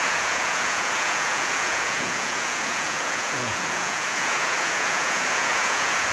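Heavy rain pouring down in a strong wind, a steady loud rushing hiss.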